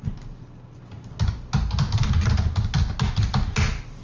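Computer keyboard being typed on: a single key click shortly after the start, then a quick run of keystrokes from about one and a half seconds in, ending with one louder key press near the end.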